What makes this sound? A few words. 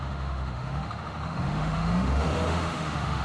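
truck engine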